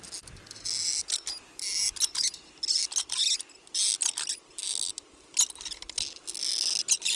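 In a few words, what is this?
cordless drill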